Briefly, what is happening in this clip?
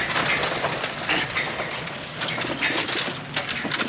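Electric commuter train pulling away, its wheels clicking irregularly over rail joints and points over a steady low hum, slowly fading.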